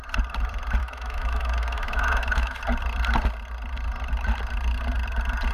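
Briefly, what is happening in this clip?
Mountain bike riding down a rocky dirt singletrack: tyres crunching over gravel and dirt, with frequent sharp knocks and rattles from the bike over rocks and roots. A heavy steady wind rumble on the action-camera microphone runs underneath.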